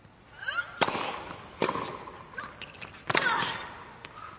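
Tennis ball struck by rackets in a hard-court rally: a sharp crack about a second in as the serve is hit, then two more hits less than a second and about a second and a half apart. Short squeaks of shoes on the court come between the hits.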